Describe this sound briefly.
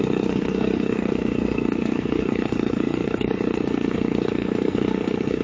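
Johnson 9.9 hp Sea-Horse two-stroke, two-cylinder outboard running steadily on a stand, fed cooling water from a garden hose at the lower unit.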